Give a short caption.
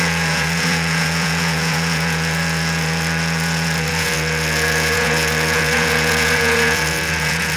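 1997 Sea-Doo SPX jet ski's two-stroke engine running at steady throttle while towing a tube, heard from the tube behind it over the rush and spray of the wake.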